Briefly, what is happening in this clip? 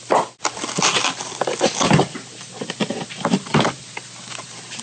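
A cat chewing and tearing at the edge of a cardboard box: irregular sharp crunches and ripping of cardboard, coming in clusters.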